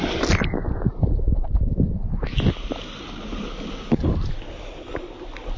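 Whitewater rushing and splashing around a kayak, heard close at water level, with a few knocks. About half a second in, the sound turns muffled for about two seconds as water washes over the camera, then clears.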